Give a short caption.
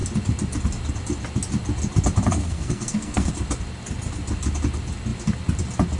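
Typing on a computer keyboard: scattered light key clicks over a steady low hum.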